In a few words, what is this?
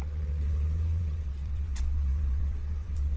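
car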